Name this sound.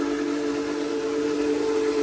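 steam whistle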